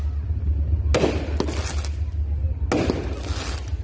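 Aerial fireworks bursting: a bang about a second in, two sharper cracks right after it, and another bang about three seconds in, each trailing off.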